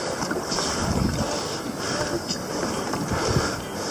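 Steady wind rushing on the microphone, mixed with water washing around a fishing kayak on open sea.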